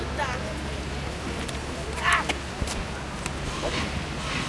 20211013 PlGerhard Traffic Nature Humans Quiet
Urban Ambience Recording at Pl. Robert Gerhard, by Centre Civic Bon Pastor, Barcelona, October 2021. Using a Zoom H-1 Recorder.